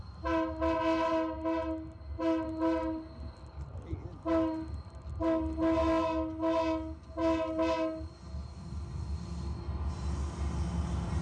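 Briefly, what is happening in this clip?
Lead diesel locomotive's multi-chime air horn sounding five blasts, long and short, each a chord of several steady tones. After the horn stops, the rumble of the locomotives' engines and wheels on the rails grows steadily louder as the train comes up and passes close by.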